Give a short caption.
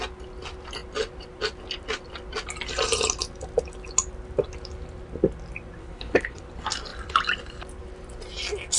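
Close-miked eating of roast chicken off the bone: wet mouth clicks and smacks of biting and chewing, with a few longer slurping bursts, over a faint steady hum.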